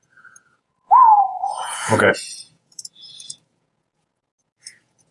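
A short pitched voice sound sliding down, running into a spoken "okay", then a few faint computer mouse clicks about two and a half to three and a half seconds in; otherwise near silence.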